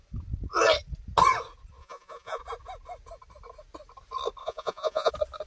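A man gagging: two loud, short retching heaves about half a second in, then a fast run of short voiced pulses, laughter or gurgling through foam in his mouth.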